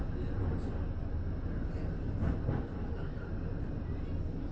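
Tram running along its rails with a steady low rumble and a few short knocks from the wheels over the track, heard from inside the car.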